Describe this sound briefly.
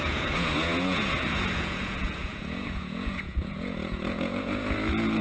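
Honda CRF250R's single-cylinder four-stroke engine running hard off-road, its note rising and falling with the throttle.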